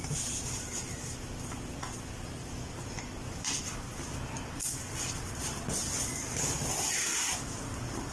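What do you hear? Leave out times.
Hands handling a wig cap and curly hair on a mannequin head: scattered bursts of rustling and scraping.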